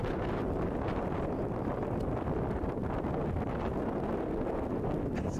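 Strong wind buffeting the camera microphone: a steady low rumble.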